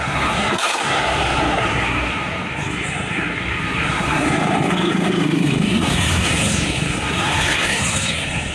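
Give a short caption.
Road traffic passing one vehicle at a time: trucks and cars drive by, each rising and fading, with a vehicle horn sounding.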